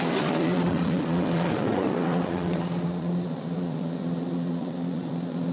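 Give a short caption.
Automatic car wash heard from inside the car.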